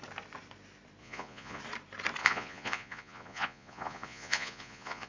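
Paper rustling and crinkling as a creased, folded poster is handled and folded up by hand, with irregular soft crackles.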